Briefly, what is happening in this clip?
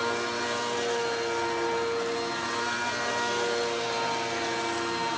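Upright bagless vacuum cleaner running while pushed over a shag rug: a steady motor whine made of several constant tones over a rushing of air.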